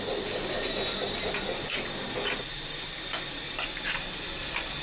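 Steel spatula stirring okra in a nonstick kadai, clicking and scraping against the pan at irregular intervals, about six sharp ticks over the stirring.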